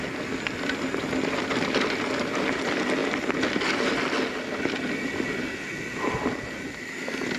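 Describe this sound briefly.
Mountain bike riding along a dirt singletrack: a continuous rushing noise of the tyres and the ride, with frequent small rattles and knocks from the bike over the rough ground.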